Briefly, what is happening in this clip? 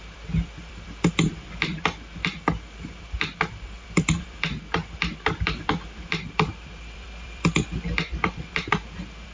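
Computer mouse and keyboard clicking.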